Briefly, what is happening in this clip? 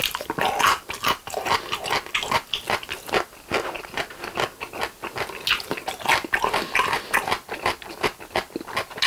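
Close-miked eating of sauce-glazed chicken drumsticks: biting, pulling meat off the bone and chewing, heard as a dense run of irregular wet smacks and clicks.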